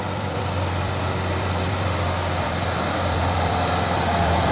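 Diesel engine of a Mitsubishi Fuso dump truck loaded with stone, running steadily under load as it pulls uphill, getting louder as it comes closer.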